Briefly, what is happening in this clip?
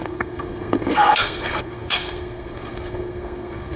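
Sharp metallic clicks of a torque wrench and socket tightening the steering rack bolts.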